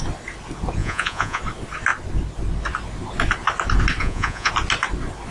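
Computer keyboard keys tapped in quick, irregular runs of faint clicks as a word is typed out, starting about half a second in.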